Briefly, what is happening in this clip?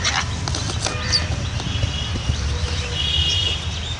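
Outdoor ambience of scattered short, high bird chirps and calls over a low steady rumble.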